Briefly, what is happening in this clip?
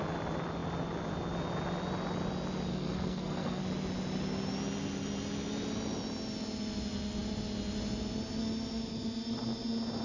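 Multirotor drone's motors and propellers humming steadily with a high whine above it, and wind rushing on the microphone.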